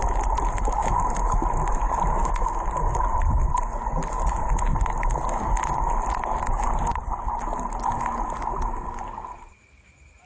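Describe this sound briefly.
Underwater sound picked up by a snorkeler's action camera: a steady muffled water rush with dense, irregular crackling clicks.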